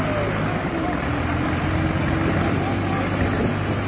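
Diesel engines of two tractors, a New Holland 3600-2 and a Swaraj 855, running steadily while hitched back to back for a tug-of-war.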